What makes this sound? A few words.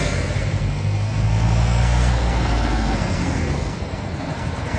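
tractor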